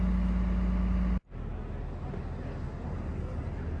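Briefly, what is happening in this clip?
Orion VII city transit buses running at a curbside stop. One pulls away with a whine that falls in pitch.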